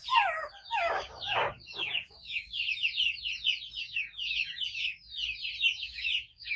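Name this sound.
animal calls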